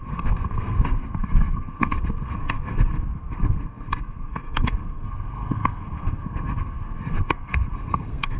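Honda ADV150 scooter riding at around 50–58 km/h: wind buffeting the camera microphone over a low rumble from the engine and road, with a steady hum. Irregular sharp ticks and clicks come every half second or so.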